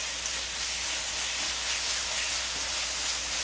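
Dried anchovies and chopped chillies sizzling in oil in a nonstick frying pan, a steady hiss, while a wooden spoon stirs them through the freshly added grain syrup (jocheong).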